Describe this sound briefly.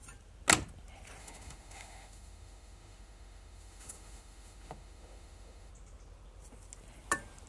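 Sharp metallic clicks of water-pump pliers gripping and squeezing the spring hose clips on a plastic coolant expansion tank's pipes.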